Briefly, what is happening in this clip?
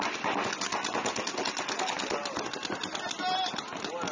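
Paintball markers firing in rapid streams.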